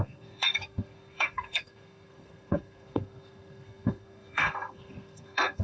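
A spatula knocking and scraping against a glass bowl and a dry non-stick pan as sliced onions are tipped in and spread out: a string of irregular clinks and a few duller knocks, with a faint steady hum underneath.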